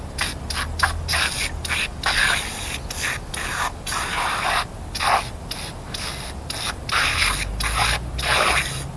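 Aerosol can of foaming engine degreaser spraying onto a valve cover: a hiss in many short bursts, each cut off by a brief pause as the nozzle is pressed and let go.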